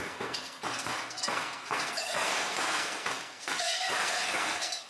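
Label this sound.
metal tray drumming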